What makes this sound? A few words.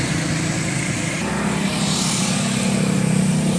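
vehicle engine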